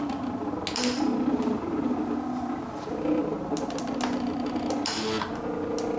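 MakerBot Thing-O-Matic's stepper motors running a laser-cutting path, a steady whine that shifts pitch a little past the middle as the platform changes direction. Two sharp clicks stand out, about four seconds apart.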